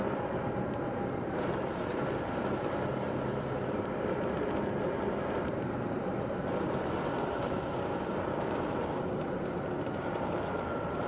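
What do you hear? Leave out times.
Detroit Diesel Series 60 inline-six diesel engine of an MCI D4500 coach running steadily.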